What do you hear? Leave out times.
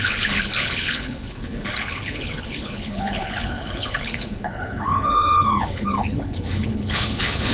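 Water poured from a plastic scoop into a metal pot of cut fish, splashing and trickling.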